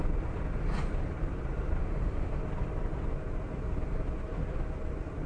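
Steady engine and tyre noise inside the cabin of a Maruti Suzuki Alto K10 with its three-cylinder petrol engine, driving at moderate speed, with a short click about a second in.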